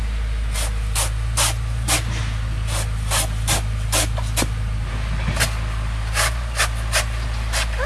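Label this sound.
cleaver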